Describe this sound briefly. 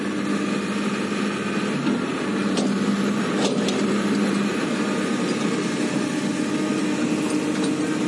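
Komatsu PC300-8 excavator's six-cylinder diesel engine running steadily as the machine works.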